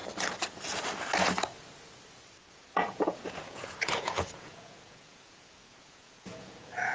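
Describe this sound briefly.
Cardboard packaging and a plastic GoPro Media Mod frame being handled as the frame is taken out of its cardboard insert: sharp clicks, scrapes and rustles in three bursts.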